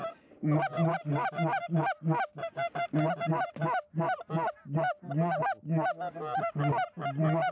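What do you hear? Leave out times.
Hand-blown goose calls working a flock of geese in: rapid back-to-back clucks and honks, broken by several longer drawn notes that rise in pitch.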